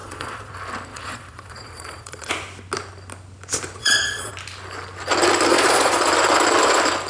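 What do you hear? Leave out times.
Small plastic items being handled over a glass tray of foam beads and slime: scattered clicks and taps.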